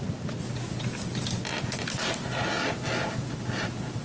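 Light clicks and scrapes of a small chain being pulled through a statue's hand, a handful of short clinks with the loudest about two seconds in.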